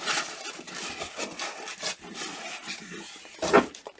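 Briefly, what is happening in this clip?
Clear plastic packaging crinkling and rustling as the preheater and its bagged board holder are unpacked from foam, with a few sharp clacks of hard parts set down or knocked on the bench.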